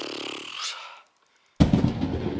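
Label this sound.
boom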